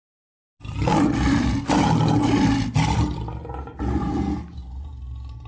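Lion roaring: four loud, rough roars about a second apart, starting abruptly about a second in, then quieter sounds that fade near the end.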